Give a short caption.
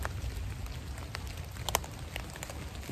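Water drops pattering on the dead leaf litter of a wet, foggy woodland: a steady hiss with many scattered sharp drips, over a low rumble.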